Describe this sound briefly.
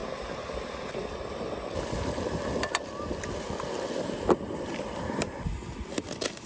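Sausage and potatoes sizzling in a frying pan on a camp gas stove, with scattered clinks of a utensil against the pan.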